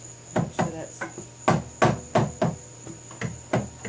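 A quick series of sharp metal knocks, about three a second and uneven, as a steel rod through the lathe's headstock spindle is knocked against it while the spindle assembly is being worked out.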